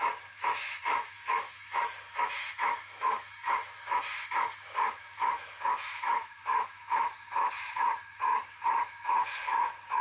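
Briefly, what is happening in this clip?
Model Garratt steam locomotive's sound decoder playing steam exhaust chuffs through its onboard speaker: an even beat of hissing chuffs that quickens slightly as the locomotive runs, over a faint steady hum.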